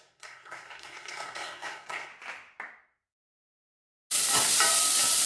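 About ten quick scrapes of a swivel vegetable peeler stripping a carrot, roughly three a second. They stop, and after a short gap a pan of onions and garlic starts sizzling steadily as it browns near the end.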